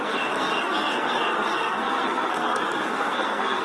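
A bird chirping repeatedly in short, high notes, about three or four a second, over a steady background hiss.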